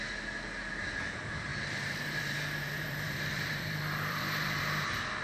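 CNC turning lathe running while machining a brass fitting, the spindle turning under a spray of cutting coolant: a loud, steady hiss and machine noise. A low hum comes in about one and a half seconds in and stops a little after five.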